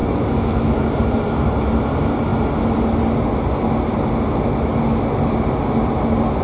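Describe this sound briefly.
Class 710 electric train running, with a steady rumble and a low hum.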